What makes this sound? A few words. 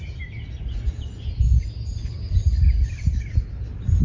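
birds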